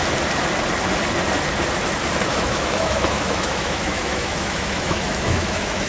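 Heavy rain falling steadily on a flooded street, a continuous even hiss of rain on water and wet ground.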